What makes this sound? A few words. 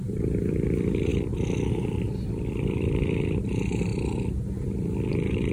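cat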